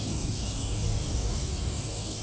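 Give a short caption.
Steady, high-pitched buzzing of summer cicadas, with a low, steady drone from the passing car carrier underneath.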